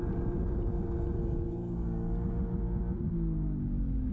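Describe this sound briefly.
A BMW drift car's engine, heard from inside the cabin, revving up and down over and over as the car slides, with the tires squealing at times.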